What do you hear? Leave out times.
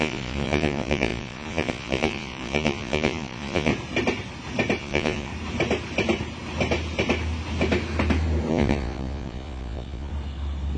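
Mitali Express passenger coaches passing at speed close by, their wheels clattering rhythmically over the rails.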